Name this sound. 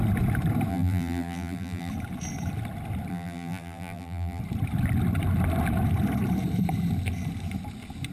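underwater water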